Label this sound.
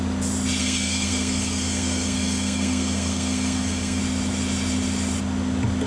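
airbrush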